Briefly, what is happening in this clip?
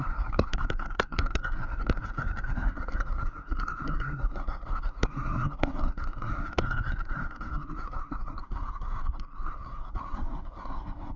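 Kawasaki Z400 parallel-twin being ridden under heavy wind buffeting on the helmet microphone.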